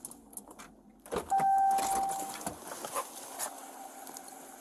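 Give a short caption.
A patrol car door unlatching and opening as the driver climbs out, with sharp clicks, rustling and jingling of gear.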